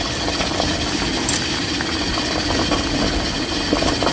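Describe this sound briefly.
Sliced napa cabbage boiling in a pot of water at a rolling boil: steady bubbling and hiss.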